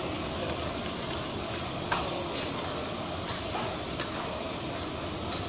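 Food frying on a steel teppanyaki griddle over a steady background hum, with metal spatulas scraping and clicking against the hot plate a few times.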